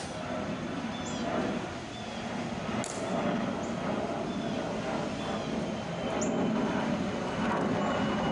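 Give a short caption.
Steady outdoor background rumble with a few sharp clicks.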